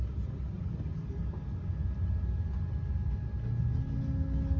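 Low, steady rumble heard inside a Boeing 787-9's cabin during pushback and engine start, with a steady hum coming in about three and a half seconds in.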